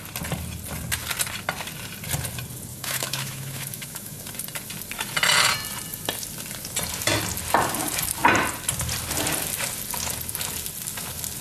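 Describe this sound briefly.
Hot, oil-soaked fried awama dough balls sizzling as they are dropped into honey in a steel pan and stirred, with the spoon clicking and scraping against the pan.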